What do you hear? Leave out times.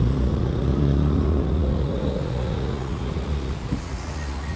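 2019 GMC Acadia Denali running.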